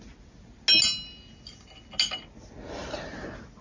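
Glass teaspoon clinking twice against a porcelain saucer as it is set down: one light clink with a brief high ring about a second in, then a softer tap just after two seconds.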